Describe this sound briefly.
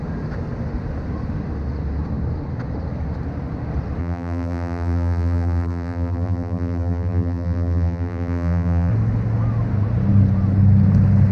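Wind buffeting a small action-camera microphone over the low rumble of passing car traffic.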